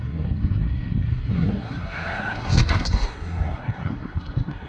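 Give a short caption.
Wind buffeting an action camera's microphone over choppy lake water, with the splash and spray of a kiteboard skimming and landing: several sharp splashes stand out.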